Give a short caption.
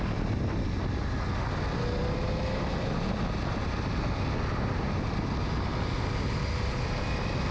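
BMW F900XR's parallel-twin engine running under load, its pitch rising in about five separate runs of acceleration over a steady rush of road and wind noise.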